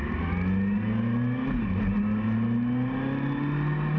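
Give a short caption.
Motorcycle engine pulling away from a standstill and accelerating through the gears.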